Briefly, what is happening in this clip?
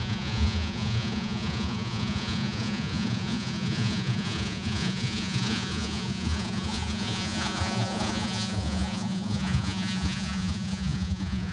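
The two Pratt & Whitney radial engines of a Douglas DC-3 running at takeoff power: a deep, steady dull roar.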